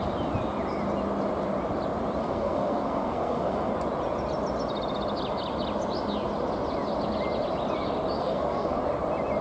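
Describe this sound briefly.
Small birds chirping on and off in short high calls over a steady, even background hum.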